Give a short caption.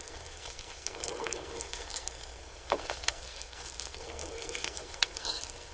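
Crisp skin of a whole roast chicken crackling as gloved hands pull a piece apart, a dense run of small sharp clicks and crackles.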